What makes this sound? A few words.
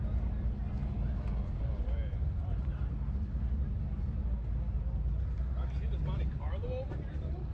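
car engine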